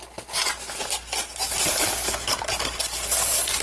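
Hands opening a cardboard product box: the end flap pulled free and the inner cardboard carton sliding out, a run of irregular scrapes, rustles and small clicks.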